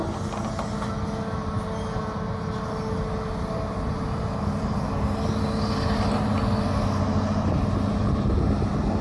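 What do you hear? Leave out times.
Hitachi hydraulic excavator running steadily under load while digging and lifting wet mud, its engine and hydraulics giving a held humming tone.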